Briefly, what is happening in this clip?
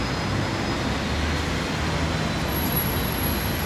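City street traffic noise: a steady low rumble and hiss of passing vehicles.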